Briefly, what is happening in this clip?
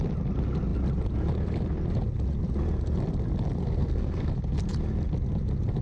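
Air-cooled single-cylinder motorcycle engine running under load on a dirt trail, revs rising and falling as the throttle is worked, with a few sharp knocks from the bike over rough ground.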